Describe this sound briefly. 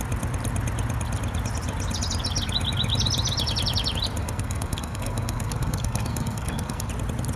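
Mini Renown 101 toy live-steam engine running steadily at speed, a fast even ticking beat over a low hum, as it drives a model water pump by a string belt.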